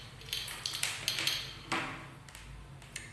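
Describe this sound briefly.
Small clicks and rustles of thin wires and multimeter test leads being handled, about half a dozen light ticks over a faint steady low hum.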